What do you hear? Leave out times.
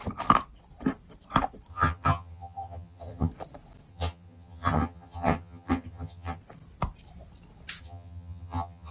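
A person biting and chewing chunks of chalk: irregular sharp crunches, some in quick runs, with quieter chewing between them.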